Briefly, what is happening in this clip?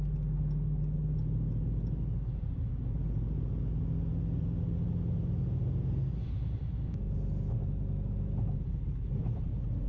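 Twin-turbo Dodge Challenger Hellcat's V8 droning with road noise inside the cabin at highway cruise.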